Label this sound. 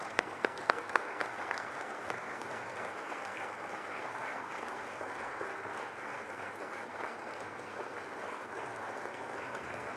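applause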